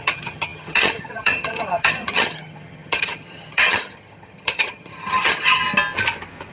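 Metallic clinks and clanks, roughly one a second, some ringing briefly. They come from a hand-lever hydraulic pump being worked to drive a bearing puller on a jaw crusher shaft.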